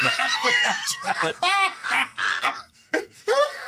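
Several men laughing together, their laughs overlapping, with a brief lull about three seconds in before the laughter picks up again.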